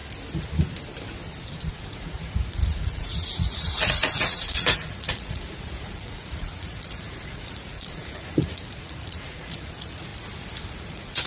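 Soldering on copper Heliax coax: faint scattered clicks and ticks of solder wire and the iron against the corrugated copper, with a soft hiss for about a second, some three and a half seconds in, as the solder melts.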